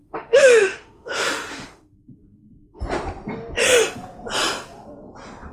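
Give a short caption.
A woman crying in distress: sharp gasping breaths and short sobbing wails.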